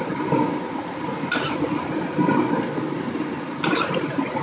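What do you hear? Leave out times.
Thickened curry sauce boiling in a wok, with a steady bubbling.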